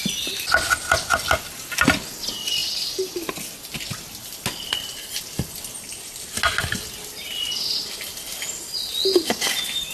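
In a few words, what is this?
cooking utensils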